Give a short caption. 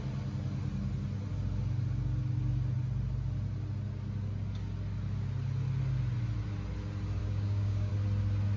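Ferris stand-on zero-turn mower engines running under load while cutting grass: a steady drone whose pitch steps up and down a few times.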